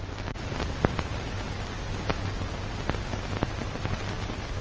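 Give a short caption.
Steady hiss with a low hum underneath and a few scattered sharp clicks: the noise of an old archival film soundtrack carrying no program sound.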